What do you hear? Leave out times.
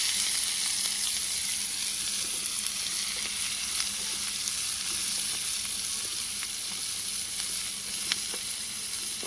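Chopped onion and red chili sizzling in hot oil in a grill pan.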